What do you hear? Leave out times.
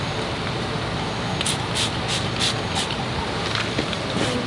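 Steady rain on the shelter.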